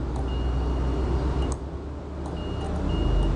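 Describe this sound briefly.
Steady electrical hum from a homemade sun-tracker control board, broken by four sharp clicks. Each click shifts the level of the hum: relays switching the board between its supplies. A high thin tone sounds on and off.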